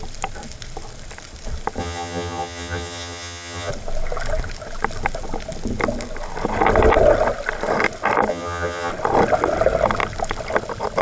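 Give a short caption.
Underwater ambience heard through a camera housing.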